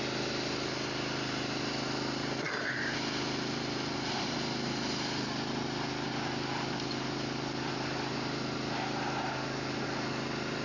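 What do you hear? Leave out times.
Fire apparatus engine running steadily at pumping speed, supplying water to a hose line, with a few brief shouts over it.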